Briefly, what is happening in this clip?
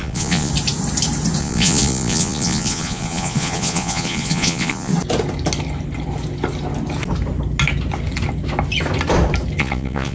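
Kitchen food-prep handling sounds: a wooden spoon scooping and scraping thick paste into a glass measuring cup, with scattered knocks and clinks of dishes and two short ringing clinks.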